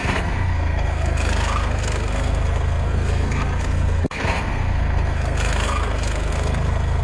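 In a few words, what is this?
car wheel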